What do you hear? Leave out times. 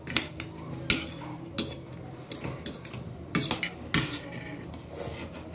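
Metal spoon and fork clinking and scraping on a plate of rice as someone eats, in irregular taps.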